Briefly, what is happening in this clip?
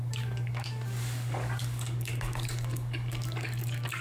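Training chopsticks stirring and lifting rice cakes and noodles in a thick, sticky rosé cream sauce: wet, sticky sauce sounds with many light clicks against the plate, over a steady low hum.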